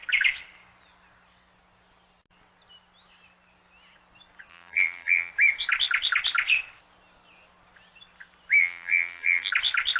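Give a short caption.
A songbird singing.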